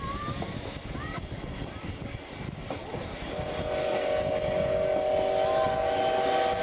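Steam train running, heard through an open carriage window. About three and a half seconds in, the C56 steam locomotive's whistle sounds one long, steady blast of several tones together.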